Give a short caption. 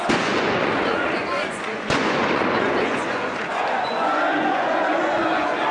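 Three sharp firecracker bangs over the steady din of a shouting crowd.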